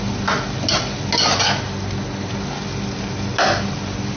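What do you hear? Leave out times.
Metal spoon stirring a stir-fry of lobster balls and long beans in a wok-style pan, scraping the pan in a series of irregular strokes while the food sizzles.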